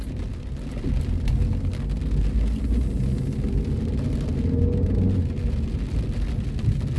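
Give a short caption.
Heard from inside a car driving through heavy rain: a steady low rumble of engine and tyres on the wet road, with the hiss of rain on the car.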